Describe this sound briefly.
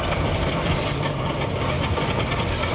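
Off-road race truck's engine running steadily at speed, mixed with broad noise from the open, moving truck.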